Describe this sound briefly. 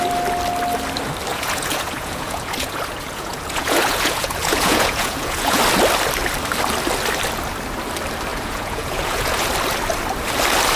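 Rushing, splashing river water with surges of wash as the Vietnam Fisheries Resources Surveillance ship KN-290 passes and its bow wave churns the water.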